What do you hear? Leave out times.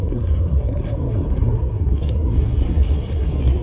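Steady low rumble of water rushing out of the dam into the spillway tailwater.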